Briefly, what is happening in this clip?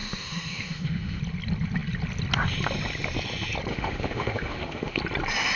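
Scuba diver breathing through a regulator underwater, heard through an underwater camera housing.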